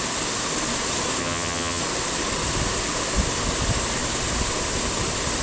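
Steady rushing noise of an electric fan running, with a few faint low bumps a little past halfway.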